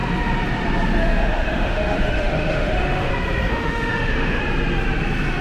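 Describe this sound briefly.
Seoul Subway Line 8 train slowing into the station: a steady low rumble, with the whine of its electric motors falling slowly in pitch as it brakes.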